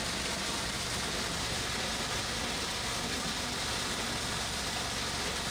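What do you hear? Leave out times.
Fire service vehicles' engines.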